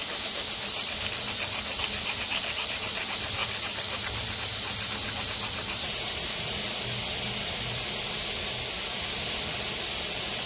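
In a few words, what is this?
file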